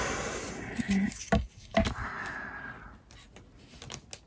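Clear plastic T-ruler being set down and positioned on a card: a light click and then a sharp plastic click about two seconds in, followed by a short scraping slide and a few faint taps.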